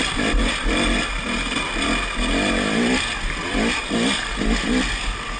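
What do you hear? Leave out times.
KTM dirt bike engine being ridden hard.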